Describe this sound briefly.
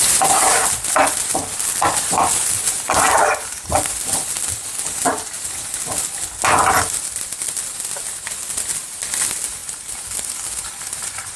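Shredded carrots and peas sizzling in hot oil in a frying pan, stirred with a metal spoon that scrapes and knocks against the pan.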